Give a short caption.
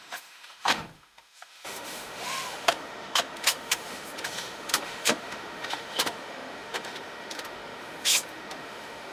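Clicks, knocks and rustling of someone handling things inside a small van's cabin.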